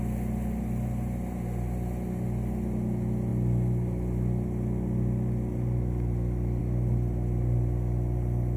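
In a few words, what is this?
motorboat engine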